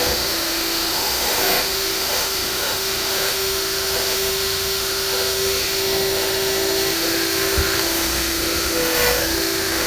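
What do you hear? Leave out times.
Electric dog grooming clippers with a #7 blade running with a steady, even hum, the blade freshly oiled. A few faint clicks come through as the clippers work through the coat.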